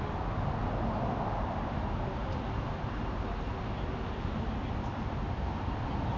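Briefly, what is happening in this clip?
Steady city traffic noise: a continuous low rumble of passing vehicles, with no single event standing out.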